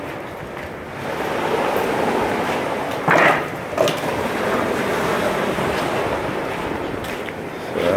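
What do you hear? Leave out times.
Small waves washing onto a sandy beach in a steady hiss of surf, with wind on the microphone.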